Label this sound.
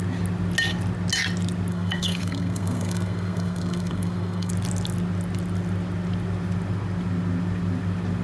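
appliance beep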